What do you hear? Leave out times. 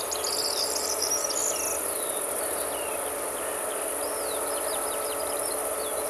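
Distant jet engines of a taxiing Boeing 757-300 humming steadily at idle, heard under birdsong of many quick falling chirps and a steady high insect buzz from the grass.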